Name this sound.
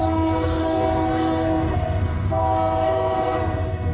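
train horn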